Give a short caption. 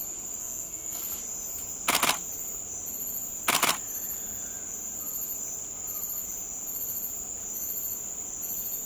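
Steady high-pitched shrill of tropical forest insects, droning without a break.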